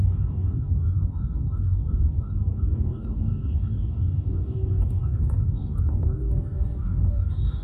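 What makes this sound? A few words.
ambulance siren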